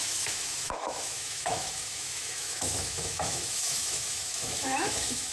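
Bacon and cream sizzling in a frying pan while a wooden spoon stirs, with a few sharp knocks of the spoon against the pan.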